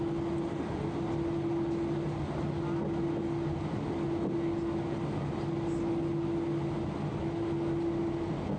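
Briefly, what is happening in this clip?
Airbus airliner's jet engines running at idle, heard inside the cabin: a steady rushing noise with a constant droning tone, while the plane taxis toward the runway before takeoff.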